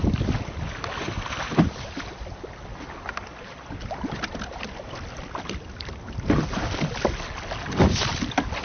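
Wind buffeting the microphone and sea water lapping against a small fishing boat's hull, with scattered knocks and clicks as a handline is worked over the side; the loudest knocks come about one and a half seconds in and again near the end.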